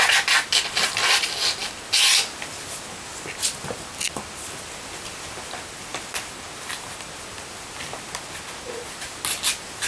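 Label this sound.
kitten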